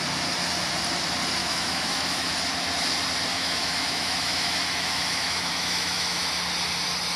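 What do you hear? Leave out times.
New Holland CX8.85 combine harvester running steadily under load, cutting and threshing barley: a constant engine drone and machinery whir. The mix of tones shifts abruptly a few times.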